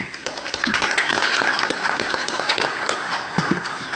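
Audience applauding: many pairs of hands clapping in a dense, steady patter.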